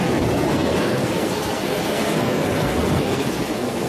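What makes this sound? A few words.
ocean waves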